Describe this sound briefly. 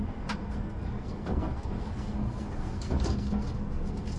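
Tobu Spacia X (N100 series) electric limited express running, heard from inside the passenger car: a steady low rumble with a hum and scattered clicks of the wheels on the rails.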